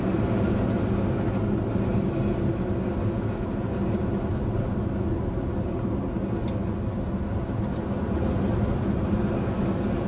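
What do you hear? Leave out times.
Car driving at a steady speed: a steady engine hum with tyre and road noise.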